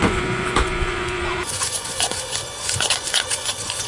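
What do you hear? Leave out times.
Plastic grocery bag and snack and instant-noodle packets crinkling and rustling as they are handled.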